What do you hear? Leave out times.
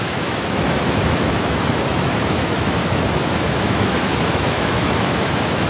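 Strong storm wind and heavy rain.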